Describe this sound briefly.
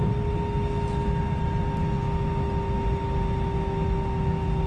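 Steady cabin noise of an Airbus A319 at the gate, heard from a window seat.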